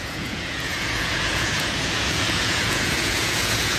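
Steady rushing noise of city traffic on a wet road, slowly growing louder.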